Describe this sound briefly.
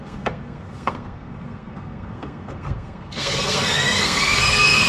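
Power drill with a 5/16-inch bit boring a hole in the UTV's plastic body panel: a few handling clicks.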